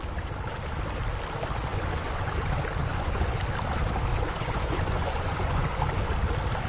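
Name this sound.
waterfall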